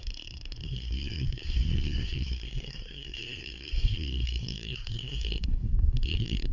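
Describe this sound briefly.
A spinning reel being cranked to retrieve a lure, its rotor and gears giving a fine, fast-ticking high whir that stops briefly and starts again. Gusts of wind buffet the microphone in uneven low rumbles throughout.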